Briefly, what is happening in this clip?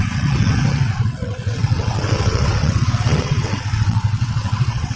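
Motorcycle engine running while riding slowly through traffic, a low, even pulsing exhaust note with small swells as the throttle opens and closes.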